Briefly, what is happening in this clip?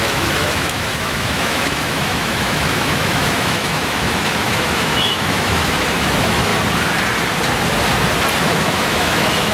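Heavy rain pouring down, a loud steady hiss with no let-up.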